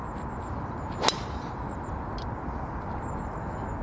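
A driver striking a golf ball off the tee: one sharp crack about a second in.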